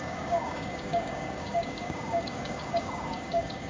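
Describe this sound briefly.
Insects and birds.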